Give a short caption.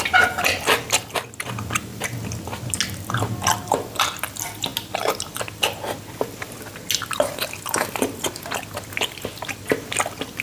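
A person eating: chewing and biting food, with many short wet and crunchy clicks in quick, uneven succession.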